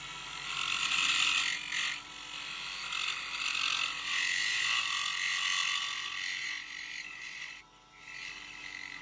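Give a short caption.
A wood lathe spins a small piece of pale wood while a skew chisel shears it: a steady, high-pitched scraping cut.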